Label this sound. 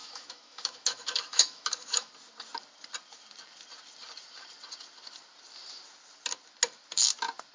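ratchet wrench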